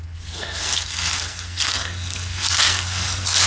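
Rustling of low forest-floor plants and dry leaves, in about five short irregular swishes, as a hand and the camera push through the vegetation.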